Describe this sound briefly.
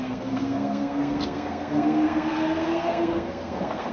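A motor vehicle driving past on the street, its engine note climbing steadily in pitch as it accelerates.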